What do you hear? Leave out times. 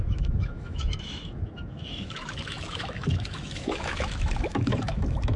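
Water splashing and dribbling as a hooked largemouth bass thrashes at the surface beside an inflatable kayak, with scattered short knocks.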